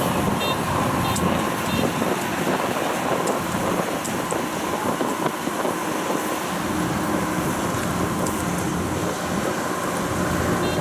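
Kubota DC-105X combine harvester running steadily under load while harvesting rice, with a constant whine over the diesel engine and threshing noise.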